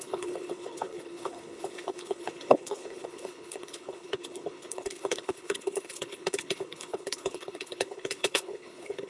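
Hands kneading soft bread dough on a floured countertop: a quick, irregular run of soft pats and small clicks as the dough is pressed and folded against the counter, with one sharper knock about two and a half seconds in. A faint steady hum runs underneath.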